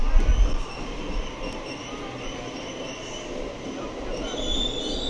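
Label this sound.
train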